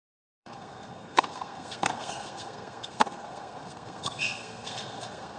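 Tennis rally on a hard court, starting after a short silence: sharp racquet strikes on the ball, the loudest about a second and a half and three seconds in, over a low crowd murmur.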